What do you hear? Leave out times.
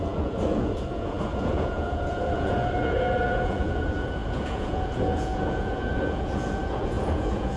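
The interior of a C751B metro train running at speed.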